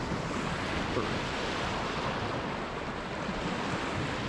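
Small saltwater waves washing steadily onto the shore, with wind.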